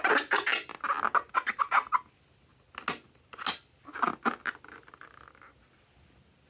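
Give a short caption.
A slime-filled rubber water balloon being handled, the rubber squeaking and rustling in short bursts.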